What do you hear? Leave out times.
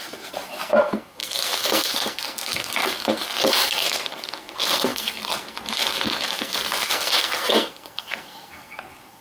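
Plastic packaging crinkling and rustling in irregular bursts as items are unwrapped, with a few sharp clicks.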